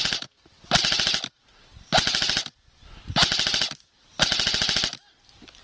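Airsoft rifle firing five short full-auto bursts, each about half a second of rapid clicking shots, spaced about a second apart.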